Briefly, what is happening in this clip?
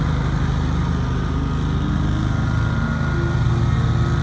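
A 2003 Great Dane 52-inch stand-on mower's engine running steadily under load while it cuts tall grass.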